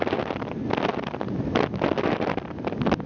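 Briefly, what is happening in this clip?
Wind buffeting the microphone in uneven gusts, over the steady rumble of a whale-watching boat at sea.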